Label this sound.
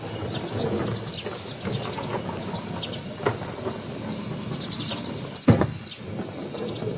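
woman's voice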